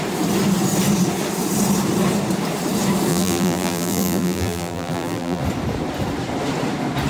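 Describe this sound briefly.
A Shin-Keisei 8800 series electric train passes close by, with wheels clattering over rail joints and flanges squealing on the curve.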